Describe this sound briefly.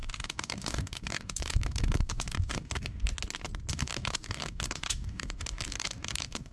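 Bitty Big Q folding metal camp grill clicking and rattling in the hands as its hinged frame and rod grate are unfolded.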